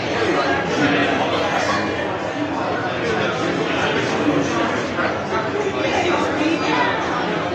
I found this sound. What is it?
Soundscapes > Indoors
Bar crowd ambience
the sound of a busy pub or crowd of people, merging of multiple recordings of the interiors of various pubs as to achieve an effect where there is no discernible sound of a conversation.
public-chatter, bar, crowd, people, pub, public